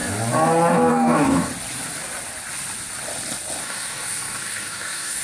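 A dairy cow mooing once: a single long, low moo of about a second and a half that rises slightly in pitch, then falls away.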